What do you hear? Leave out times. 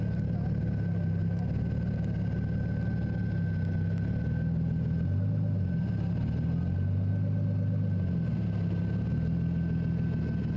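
Jeep Cherokee's engine revving up and down again and again under heavy load as the off-roader climbs a steep muddy slope, with a steady high whine alongside.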